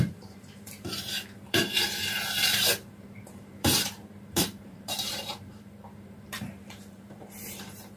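Steel spoon clinking and scraping against a stainless steel plate while scooping up fried rice: a few sharp clinks, with a longer scrape about one and a half seconds in and a shorter one about four and a half seconds in.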